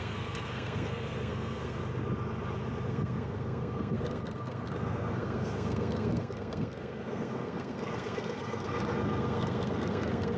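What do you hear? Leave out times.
Diesel locomotive engine running with a steady low hum, growing gradually louder throughout.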